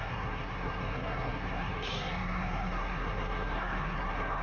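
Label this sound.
backhoe loader engine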